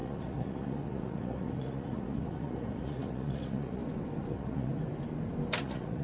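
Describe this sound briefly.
Airliner cabin noise at cruise beside a wing-mounted turbofan engine: a steady, deep rush of engine and airflow with a faint steady hum. A couple of faint clicks come late on.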